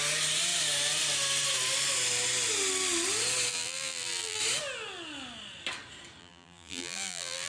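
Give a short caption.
Handheld pneumatic die grinder on an air hose running with a steady whine and hiss, its pitch wavering as it is worked against the metal.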